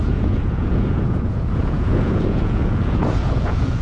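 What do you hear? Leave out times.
Wind rushing over the microphone of a camera worn while skiing fast downhill, a steady low rumble, with skis hissing and scraping across the snow through several turns.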